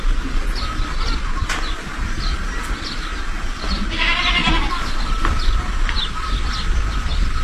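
A farm animal calls once about halfway through, with short high chirps repeating throughout and a low rumble underneath.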